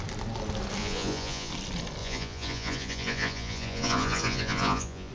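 White spirit poured in a thin stream from a plastic bottle into a clear plastic tub of candle wax shavings: a faint, steady pouring sound, a little louder near the end and stopping about four and a half seconds in.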